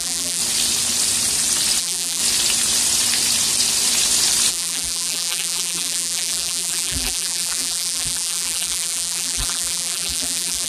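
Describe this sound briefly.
Flour-dredged sardines frying in shallow hot oil in an aluminium wok.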